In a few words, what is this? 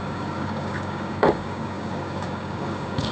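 soda bottle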